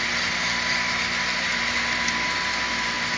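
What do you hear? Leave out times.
Model freight train's cars rolling steadily along the layout track: a continuous rolling noise of many small wheels on the rails, with a steady hum beneath it.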